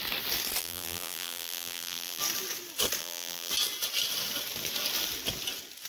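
Steel shovel being driven into the forest floor, crunching through dry fallen leaves and soil, with several sharp strikes in the second half.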